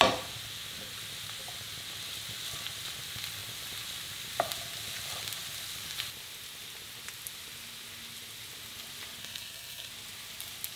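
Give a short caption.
Food sizzling in a hot frying pan while being stirred, with a utensil knocking on the pan now and then.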